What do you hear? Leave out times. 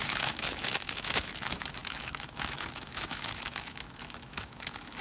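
Clear cellophane treat bag crinkling as it is handled and filled with cookies.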